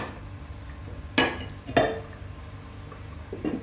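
Wooden spoon stirring stew in a clay pot, with two sharp knocks of wood on clay about halfway through. Softer clattering comes near the end as the clay lid goes onto the pot.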